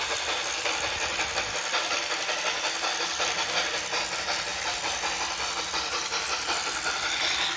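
Sound system of a Bachmann HO-scale Pennsylvania Railroad K4 model steam locomotive playing steam sounds from its small onboard speaker as it runs: a steady hiss with a quick regular chuff.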